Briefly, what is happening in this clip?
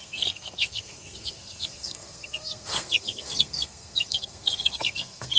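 A group of chicks peeping rapidly and almost without pause, with short bursts of wing flapping and scuffling among them.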